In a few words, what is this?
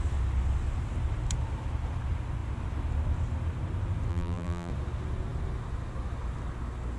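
outdoor rumble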